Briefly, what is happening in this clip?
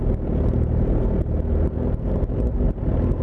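Motorcycle engines idling close by: a loud, steady low rumble.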